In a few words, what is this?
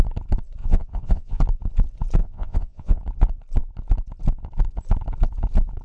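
footsteps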